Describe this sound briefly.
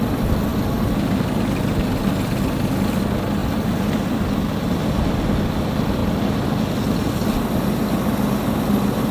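Small engine driving a homemade bandsaw mill as the blade cuts through a log.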